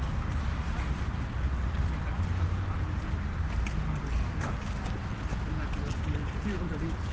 winter day ambience on CAU campus
students walking by leaving the mensa on a winter day in 2010.